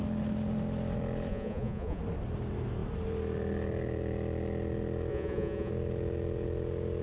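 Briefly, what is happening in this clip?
Yamaha motorcycle engine running steadily in sixth gear at highway speed, heard from on board the bike, its note shifting slightly in pitch a few times.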